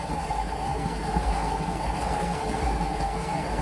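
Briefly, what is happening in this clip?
Muddy storm water gushing out of a green PVC drain pipe and splashing into a plastic drain basin.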